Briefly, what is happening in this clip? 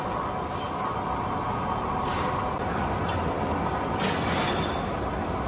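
Vintage British vertical lathe turning a steel cylinder, its single-point tool cutting the outer diameter.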